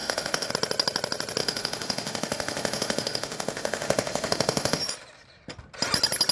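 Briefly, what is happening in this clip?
Bosch Brute electric breaker hammer pounding through a concrete sidewalk with its chisel bit: a fast, steady hammering.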